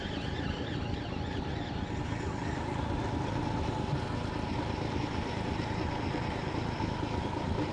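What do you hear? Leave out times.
Honda 30 hp four-stroke outboard motor running steadily at low trolling speed.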